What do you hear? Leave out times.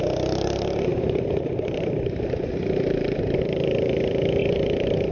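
Small go-kart engine running loud through its aftermarket exhaust, its pitch rising and falling as the throttle changes.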